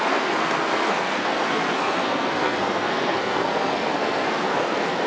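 Ocean surf washing up a sandy beach: a steady, even hiss of foaming water.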